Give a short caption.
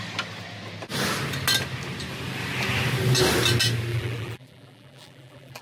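Hand and power tools at work on a car engine during removal, in short edited snatches: sharp metallic clicks and clinks of tools and fasteners.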